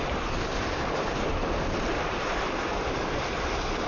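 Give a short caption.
Water rushing and splashing along the hulls of a Tornado racing catamaran under sail, with wind over the microphone and a few brief sharper splashes.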